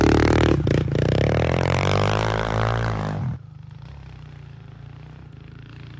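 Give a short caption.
Kawasaki KLX pit bike's single-cylinder four-stroke engine revving up and down close by.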